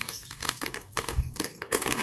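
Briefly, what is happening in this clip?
Plastic bird-feed packet crinkling as it is shaken and tipped, with fine dry feed pattering into a small plastic cup: a run of irregular light clicks and rustles.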